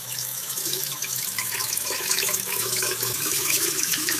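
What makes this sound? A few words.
running water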